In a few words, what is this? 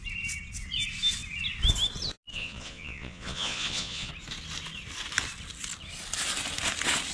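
dry leaves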